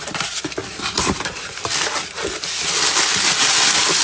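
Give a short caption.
A cardboard box is unpacked by hand: packing tape is slit and torn, with knocks and clicks as the flaps are pulled open.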